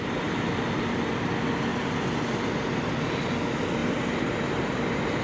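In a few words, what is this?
truck engines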